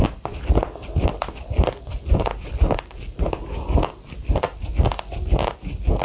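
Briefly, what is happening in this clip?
Chewing a large mouthful of raw, uncooked rice.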